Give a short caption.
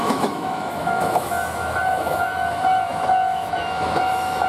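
Japanese level-crossing warning bell ringing in a rapid, even pulse while a Tsugaru Railway Tsugaru-21 diesel railcar approaches and passes, wheels clattering over the rail joints.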